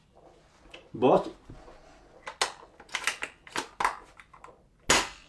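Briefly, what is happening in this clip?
Spring-powered bolt-action airsoft sniper rifle (an upgraded Ares Amoeba Striker AS02) during an air seal test with the barrel end covered: the bolt is cycled with a string of sharp clicks.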